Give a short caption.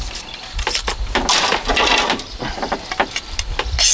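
Knife blade scraping thin bamboo strips as they are drawn along its edge to shave them for weaving.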